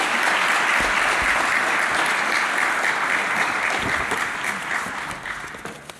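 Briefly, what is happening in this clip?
Audience applauding in a hall.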